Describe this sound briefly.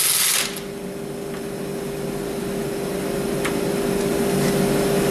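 A steady machine hum with one clear tone runs throughout.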